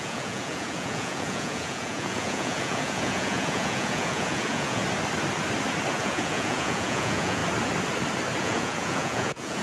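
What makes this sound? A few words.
floodwater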